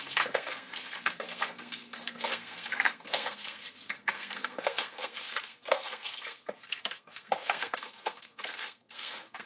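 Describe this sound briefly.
Pieces of raw blue crab shell clattering and crunching as a spoon stirs them through thick seasoning paste in a plastic basin.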